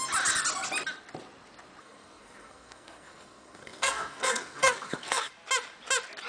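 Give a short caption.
Plush squeaky dog toy squeaking as an Alaskan Malamute chews it.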